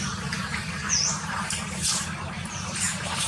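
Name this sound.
bird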